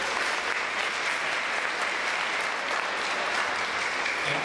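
Audience clapping in steady, sustained applause.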